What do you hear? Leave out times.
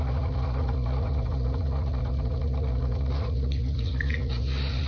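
Electric pottery wheel motor humming steadily, with soft wet squishing as a sponge is worked against the wet clay of a small cup spinning on the wheel head.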